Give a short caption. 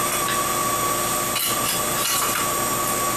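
CNC wire bender bending 5/32 piano wire: its drive motor whines up in pitch, holds a steady tone and winds back down, over several moves in a row. Short scraping bursts come between the moves.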